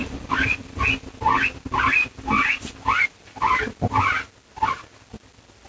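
Guinea pig giving a run of faint, short rising squeaks, about two a second, trailing off near the end.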